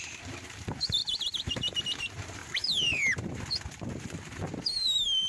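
Domestic pigeons flapping their wings, with several loud high whistles over them: a quick warbling one about half a second in, then two long falling ones.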